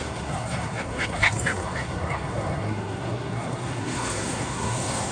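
Nylon rain fly rustling as it is pulled and draped over a dome tent, with a cluster of short sharp sounds about a second or two in and a longer swish near the end.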